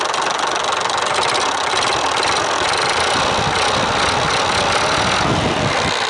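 Massey Ferguson 350 tractor's three-cylinder diesel engine running steadily, picked up close to the cylinder block so that the cylinders' own sound comes through.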